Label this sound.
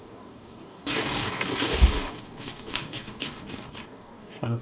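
water tap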